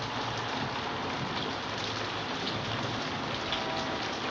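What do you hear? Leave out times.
Steady heavy rain falling and pattering on surfaces, with scattered drip ticks.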